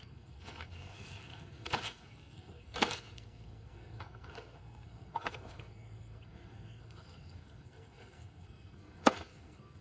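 Sharp woody knocks or snaps, about four loud ones spread out, the loudest near the end, with smaller clicks between them.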